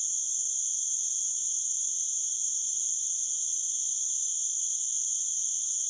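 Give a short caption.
Steady, shrill chorus of forest insects, an unbroken high-pitched drone with no pauses.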